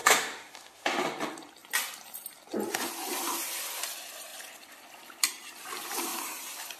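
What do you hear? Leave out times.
A spatula stirring and scraping chicken masala in an aluminium pressure cooker pot over high heat.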